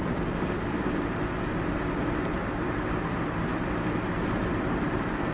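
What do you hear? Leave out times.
Steady road and engine noise of a car driving at speed, heard from inside the cabin.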